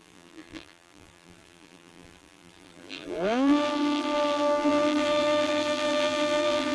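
Electric motor and propeller of a Nitroplanes Hawk Sky RC plane spooling up for takeoff: after a few faint clicks, a whine rises quickly in pitch a little under three and a half seconds in, then holds as a loud, steady tone at full throttle.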